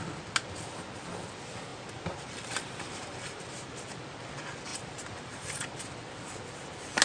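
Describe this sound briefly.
Origami paper being folded by hand: faint rustling and crinkling with scattered light ticks as fingers press the creases flat, and one sharper click late on.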